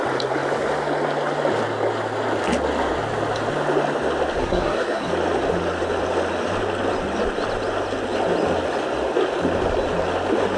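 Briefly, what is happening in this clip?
Steady rushing of water from a small stream or outflow.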